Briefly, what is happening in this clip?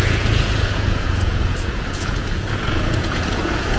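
Street traffic.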